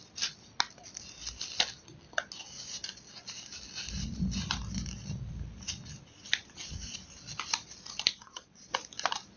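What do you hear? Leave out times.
Origami paper being folded and creased by hand.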